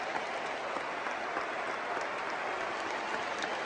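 Large stadium crowd applauding steadily, an ovation for a player being substituted off.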